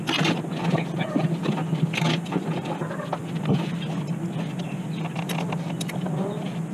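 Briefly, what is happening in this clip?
Scattered clicks and knocks of hands working a metal intake pipe and its C clamp into place at the turbo in a BMW B48 engine bay, over a steady low hum.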